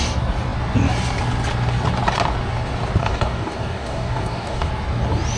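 Dash cam wire being worked through the rubber wiring grommet by hand: light rustling and a few sharp clicks, about two and three seconds in, over a steady low hum.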